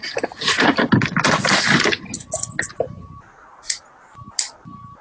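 A burst of rustling and clattering lasting about two seconds, then quieter noise and two sharp clicks, heard over a video call's audio.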